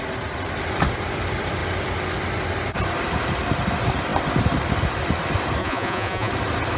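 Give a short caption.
1989 Dodge Dakota's engine just started and idling steadily with the hood open. It is run so the coolant will flow through a heater core that has been blocking the flush.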